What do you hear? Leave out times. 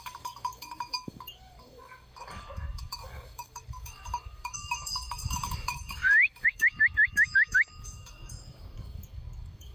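A goat's collar bell clanking again and again as the goats move.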